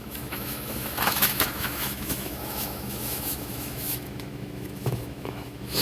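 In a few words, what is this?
packing paper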